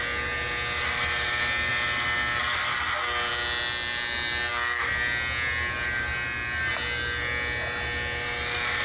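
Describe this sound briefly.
Electric hair clippers running with a steady buzz, the sound swelling several times as the blades cut through long hair at the back of the head.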